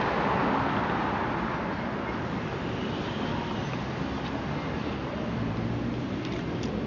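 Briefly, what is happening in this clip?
Road traffic noise from passing cars, swelling and fading in waves.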